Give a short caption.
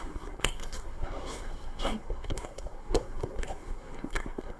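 Close-miked biting and chewing of a soft cream-filled castella sponge cake, with many small sharp mouth clicks.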